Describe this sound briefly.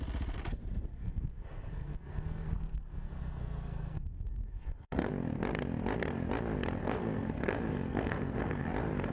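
Supermoto motorcycle engine running and revving under the rider, its pitch rising and falling with the throttle.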